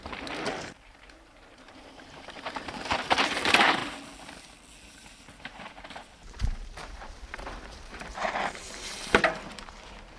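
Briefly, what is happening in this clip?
Mountain bikes riding past on a dry dirt trail, their tyres rushing over dirt with bike mechanical rattle, in several passes that swell and fade.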